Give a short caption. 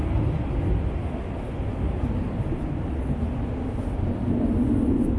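Steady city street ambience: a low hum of distant traffic, with faint voices now and then.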